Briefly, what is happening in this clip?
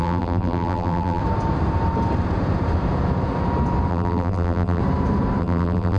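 NT100 diesel railcar running along the line: a steady low engine and running rumble, with a thin whine that slowly rises in pitch.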